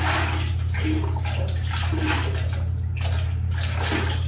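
Water being poured and splashing into an aquarium in uneven surges about once a second, over a steady low hum.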